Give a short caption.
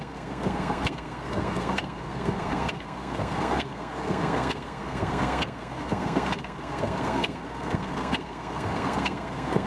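Heavy rain pelting a car.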